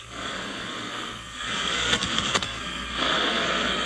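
Radio static: steady hiss on an open radio channel, growing stronger about one and a half seconds in and again around three seconds in, with two short clicks a little after two seconds.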